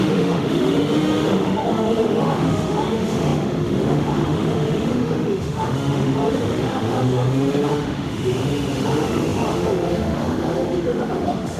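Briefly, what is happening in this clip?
Several off-road race trucks' engines running together inside an arena hall, revving up and down as the trucks race over the dirt.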